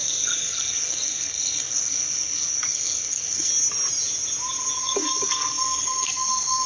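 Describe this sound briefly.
Steady, high-pitched chorus of insects chirring.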